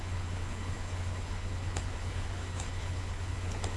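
Computer mouse clicking, about four separate clicks in the second half, the last two close together, over a steady low hum.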